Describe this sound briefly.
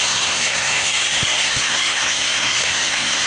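Steady whirring of battery-powered Plarail toy trains, their small motors and plastic wheels running on the plastic track.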